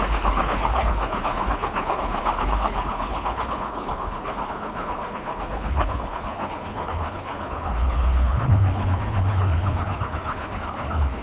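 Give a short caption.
Steam-hauled train behind LSWR S15 No. 506 running away into the distance: a steady rumble of the train on the track that slowly fades.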